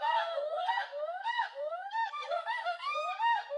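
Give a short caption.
Hoolock gibbons calling.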